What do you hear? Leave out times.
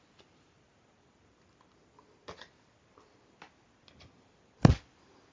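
Scattered light clicks and taps from hands moving and touching while signing.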